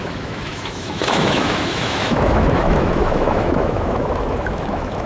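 Sea and wind ambience, then a diver in scuba gear jumping off a boat into the sea: a sudden splash about a second in, followed by a long rush of bubbles heard underwater that slowly fades.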